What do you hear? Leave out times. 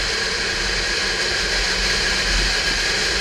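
Porsche 911 type 996 under way on an open road, its water-cooled flat-six running under a steady rush of wind and road noise.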